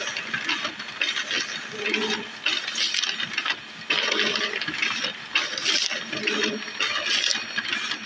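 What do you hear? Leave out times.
Paper rustling and crinkling in an uneven, continuous stream, with many short crackles, as sketchbook pages are handled and turned.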